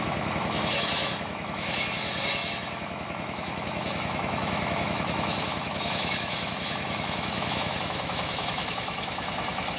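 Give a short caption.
Single-cylinder stationary diesel engine running steadily, belt-driving a large circular saw blade.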